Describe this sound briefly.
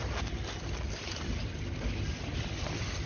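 Wind buffeting the microphone: a steady low rumble with scattered light crackles.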